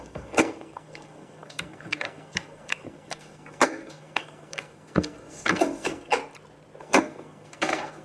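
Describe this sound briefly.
Close-up eating sounds of a person working through spicy snail curry: irregular wet clicks, smacks and sucks, with a few low thuds. A faint steady hum runs underneath.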